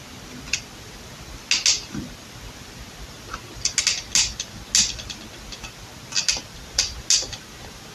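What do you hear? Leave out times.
Irregular light clicks and taps, about a dozen, as hands handle and turn a model railroad engine house wall.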